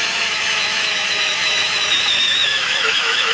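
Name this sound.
cordless drill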